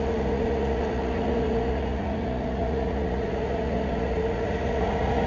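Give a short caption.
Fire truck's diesel engine running at a steady speed, a constant hum with low rumble.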